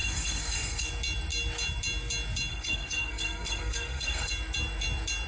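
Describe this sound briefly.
Norfolk & Western 611, a J-class 4-8-4 steam locomotive, and its passenger cars rolling along the track at low speed, with a rumble underneath.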